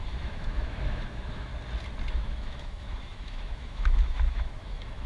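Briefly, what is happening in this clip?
Wind noise buffeting the microphone of a camera on a moving road bike, over the hiss of tyres on the paved road.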